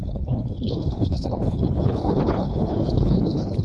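Wind buffeting the phone's microphone, a dense, fluctuating low rumble.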